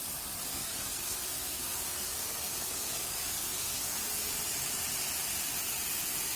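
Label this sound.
car wash spray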